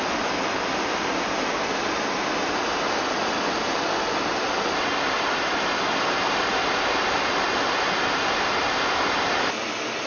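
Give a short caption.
Small hybrid rocket motor firing, a perspex (acrylic) tube fuel grain burning with compressed oxygen: a loud, steady rushing noise of exhaust.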